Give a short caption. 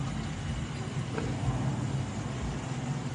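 A motor vehicle engine running steadily, a low even hum under a constant background noise.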